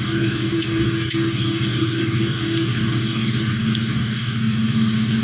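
Steady low hum of a small electric motor, its pitch dropping a little about halfway through, with a few light clicks and ticks over it.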